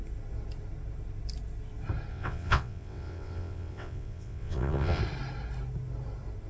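Hands working fine fishing line and a small hook: faint clicks and rustles, with one sharp click a little under two and a half seconds in and a brief soft rustle about four and a half seconds in, over a low steady hum.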